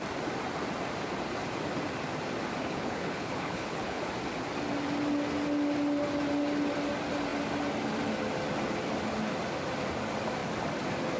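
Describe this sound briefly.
River water rushing over rocks and a flooded causeway.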